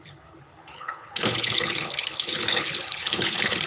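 Kitchen tap turned on about one and a half seconds in, water running steadily into a bowl of foxtail millet in a stainless steel sink to rinse the grain.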